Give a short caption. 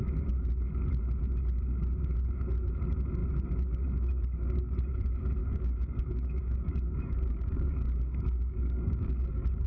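Mountain bike riding fast on a dirt forest trail, recorded by a GoPro camera: a steady, deep rumble of wind and tyre noise with many small knocks and rattles from bumps in the track.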